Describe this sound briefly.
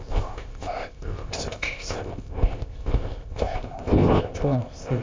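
Handling noise around a CPR training manikin.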